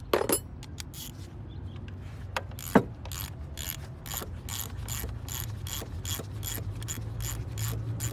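A hand ratchet clicking as it backs out a bolt on the oil filter housing of a BMW N54 engine, at a steady rate of about three clicks a second. A couple of sharper knocks come before the clicking settles in.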